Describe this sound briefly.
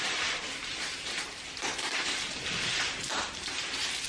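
Crinkling and rustling of plant-shipping packaging, a silver foil insulated liner and polyfill stuffing, being pulled up out of a cardboard box. Sharp crackles come now and then.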